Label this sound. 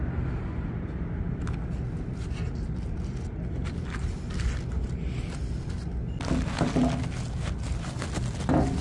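metal clanking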